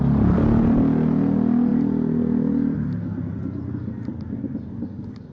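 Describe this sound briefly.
Street traffic: several motor vehicles passing close by one after another, each engine sound swelling and fading.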